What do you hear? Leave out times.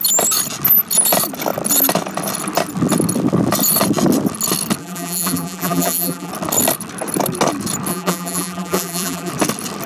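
Bicycle rattling and clicking as it is ridden over a bumpy surface: a continuous, dense clatter of small knocks.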